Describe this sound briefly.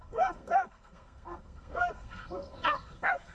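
Small dog barking repeatedly: about six sharp, high-pitched barks at short, uneven intervals, with a couple of fainter yaps between them.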